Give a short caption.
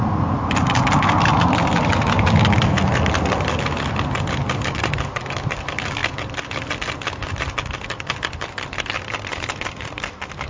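Small plastic sample bottle of a European foulbrood test kit shaken hard by hand: a fast, continuous run of light clicks and rattles, mixing the scraped brood sample into the extraction solution.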